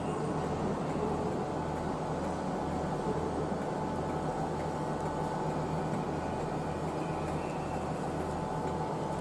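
Southern Class 377 Electrostar electric trains at a station platform: a steady low hum with a gentle pulsing beat.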